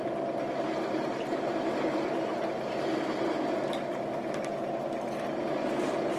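Steady mechanical room hum, even in level throughout, with a few faint clicks in the second half.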